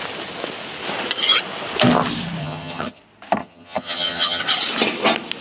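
Meat grilling in a wire grill basket over a fire: a crackling, sizzling noise with several sharp knocks, the loudest about one and a half seconds in. The noise cuts out briefly just past the middle.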